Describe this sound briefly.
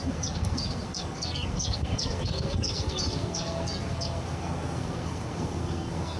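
A small songbird singing.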